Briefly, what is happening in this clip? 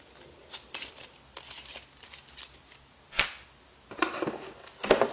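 Hands handling a new sneaker and pulling out its black perforated plastic shoe shaper: irregular crinkling and rustling.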